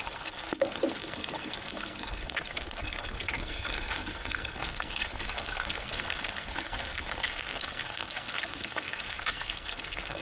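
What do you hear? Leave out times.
Quail eggs frying in oil in a hot cast-iron skillet.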